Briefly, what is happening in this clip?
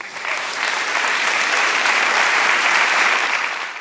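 Audience applauding.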